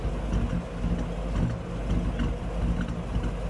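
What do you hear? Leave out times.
1955 Chevrolet Bel Air's Power Pack V8 idling steadily, heard at its dual exhaust tailpipes, with a quick flutter in the exhaust note. The engine is still warming up and blowing condensation water out of the exhaust.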